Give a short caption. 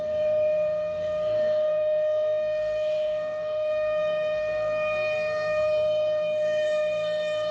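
1956 Federal Sign & Signal Thunderbolt 1000 Series A1 siren, a blower-driven chopper siren, sounding a loud steady-pitched alert tone.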